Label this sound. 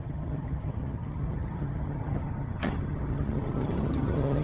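door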